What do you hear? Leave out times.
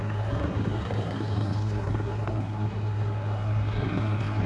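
A steady low mechanical hum with a couple of brief knocks.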